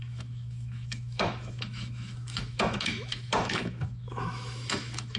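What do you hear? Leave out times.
Water pump pliers clicking and knocking on a steel pipe nipple as it is turned into the engine block's oil drain port, with irregular metallic clicks throughout. A steady low hum runs underneath.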